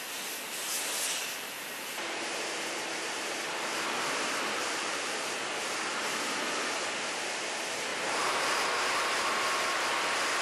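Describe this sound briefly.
Loud, steady factory-floor noise from cathode ray tube production-line machinery and ventilation, with a few faint steady tones in it. The mix changes abruptly several times as the shot moves between different production halls.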